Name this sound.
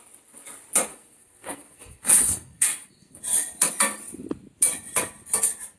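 spoon in pan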